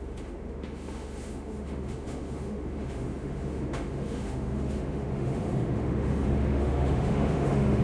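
Low, steady engine hum that grows gradually louder, with a few faint light ticks in the first half.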